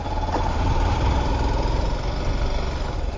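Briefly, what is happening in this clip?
A motor vehicle engine idling: a steady deep rumble.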